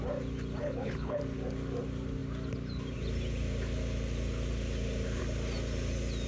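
Puppy growling as it grips and tugs on a rag bite article, over a steady low drone.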